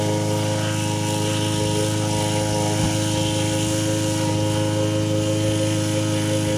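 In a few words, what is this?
lawn mower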